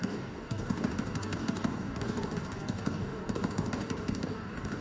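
A basketball dribbled hard and low on a hardwood gym floor in a figure-eight between the legs: a quick, steady run of bounces, several a second.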